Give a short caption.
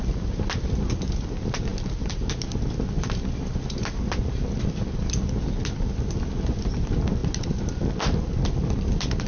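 Wood logs burning in a fireplace, crackling and popping steadily over a low, even rumble.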